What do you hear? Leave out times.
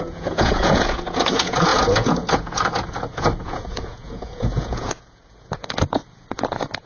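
Handling noise close to the microphone.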